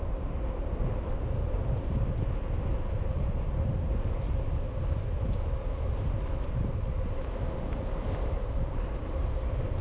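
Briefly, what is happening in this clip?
Wind buffeting the microphone during a fast bicycle descent, a loud, steady rush with a constant hum underneath.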